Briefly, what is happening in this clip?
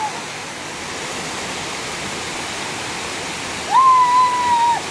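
Waterfall pouring over a rock face: a steady rush of falling, splashing water.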